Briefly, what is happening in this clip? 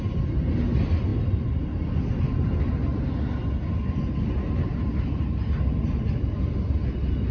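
Intermodal freight wagons loaded with containers rolling past on the rails: a loud, steady rumble of wheels on track.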